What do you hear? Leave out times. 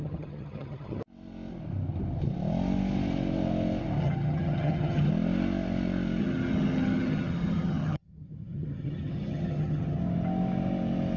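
Polaris General 1000 side-by-side's parallel-twin engine running hard while driving, heard in three abruptly cut segments.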